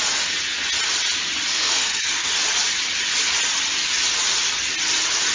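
Handheld shower head spraying a steady stream of water onto a dog sitting in a plastic tub: an even, unbroken hiss.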